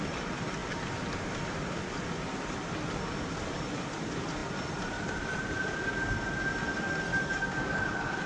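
Large-scale garden-railway train running on its track, a steady rumble and rattle of wheels on rails. About five seconds in a thin high squeal joins it and holds, as the wheels squeal through a curve.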